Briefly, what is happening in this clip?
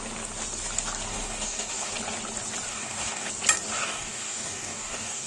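Bhatura deep-frying in hot oil in a steel kadhai: steady sizzling and crackling as the dough is pressed down with a slotted metal spoon, with a couple of sharp metal clicks from the spoon against the pan.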